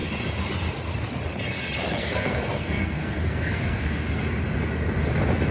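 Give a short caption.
Freight train cars, covered hoppers and bulkhead flatcars, rolling past on steel rails: a steady rumble and clatter of wheels on the track.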